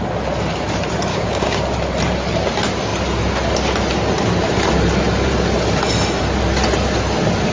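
High-speed spindle-type capping machine running: a steady motor hum with irregular sharp clicks and clatter of caps and bottles moving through it.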